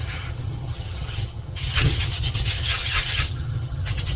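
A cloth rag rubbing wood stain into a carved, burned wooden sign: a scratchy swishing that comes in uneven strokes, the longest lasting nearly two seconds about one and a half seconds in. A steady low hum runs underneath.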